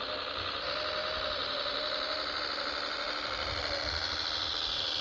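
Radio-controlled MAN tipper truck driving over dirt: a steady electric motor and gearbox whine with an engine-like running sound, the whine dropping in pitch near the end as it slows.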